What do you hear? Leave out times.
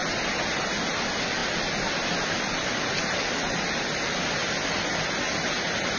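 Shallow river water rushing steadily over rocks in a riffle.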